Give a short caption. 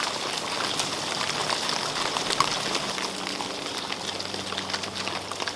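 A group of feral hogs feeding on bait corn: a steady patter of small crunching and rooting clicks as they chew and nose through the pile.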